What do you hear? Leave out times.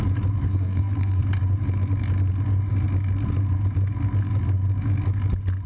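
Loud, steady low rumble from a seat-post-mounted GoPro Hero 2 on a bicycle riding a paved path into a strong wind: wind buffeting and road vibration carried through the mount.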